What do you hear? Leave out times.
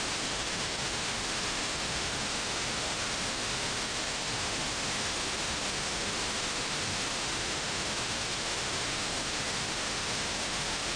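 75-tonne-class kerosene and liquid-oxygen rocket engine firing on a test stand: a loud, steady noise with a strong hiss.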